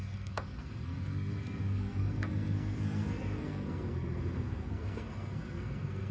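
A motor vehicle engine runs nearby with a low rumble. Its pitch rises a little about half a second in and eases back down a few seconds later. Two faint clicks sound over it.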